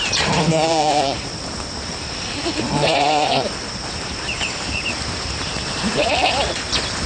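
Sheep bleating: two long, wavering bleats about a second and two and a half seconds in, and a shorter one near the end.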